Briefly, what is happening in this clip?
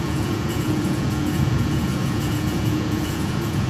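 Steady mechanical rush and hum of running steam-distillation equipment.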